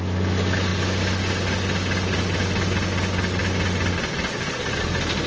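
Self-propelled almond sweeper running: a steady low engine hum under a wide rushing noise from the machine at work. The engine note drops slightly about four seconds in.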